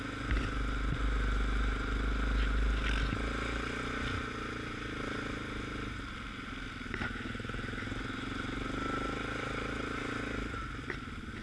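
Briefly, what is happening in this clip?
ATV engine running steadily while the quad rides along a trail, heard from on board.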